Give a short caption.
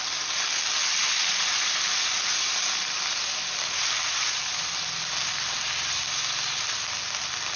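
Cubed beef and minced garlic frying in a hot nonstick wok: a loud, steady sizzle that starts as the meat goes into the pan.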